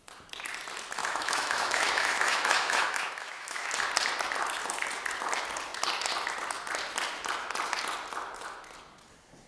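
Audience applauding in a hall. It starts about half a second in, holds steady, and dies away near the end.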